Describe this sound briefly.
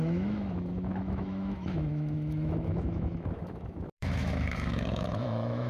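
Several rally cars in turn accelerating hard through a junction, engines revving up and dropping back through quick gear changes. The sound jumps abruptly several times as one car gives way to the next.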